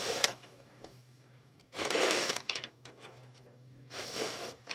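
Fish tape being pulled off its reel and fed down into a hollow wall: three short bursts of scraping, sliding noise about two seconds apart.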